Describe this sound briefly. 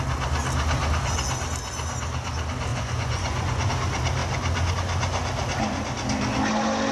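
Norfolk & Western 611, a Class J 4-8-4 steam locomotive, with a heavy low rumble as it runs.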